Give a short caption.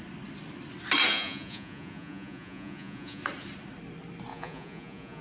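Kitchen work at a counter: scattered knife taps on a wooden cutting board and clinks of dishes and cutlery.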